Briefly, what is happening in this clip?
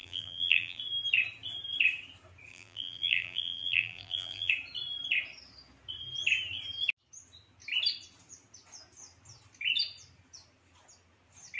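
Caged prenjak songbird calling.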